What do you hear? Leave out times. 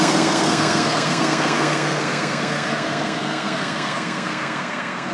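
Heavy-haul diesel semi truck pulling a loaded lowboy trailer driving past close by.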